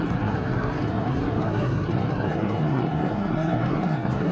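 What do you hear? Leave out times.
Four-wheel-drive truck's engine running at a steady pitch, heard from inside the cab as the truck drives across snow.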